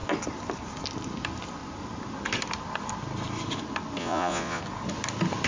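A cat rolling about on a wooden floor, with scattered light clicks and taps and a few quick ones together about two and a half seconds in and again near the end.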